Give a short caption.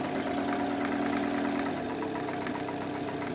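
Elna Lotus SP electric sewing machine stitching through thick layers of denim, its motor hum and rapid needle strokes running throughout.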